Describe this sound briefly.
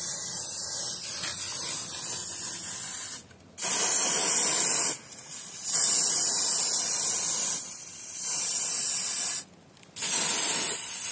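Aerosol spray-paint can hissing as black paint is sprayed onto metal parts. It goes in bursts.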